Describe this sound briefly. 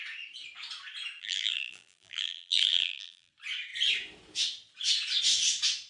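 Pet budgerigars (parakeets) chirping and warbling in quick, busy bursts.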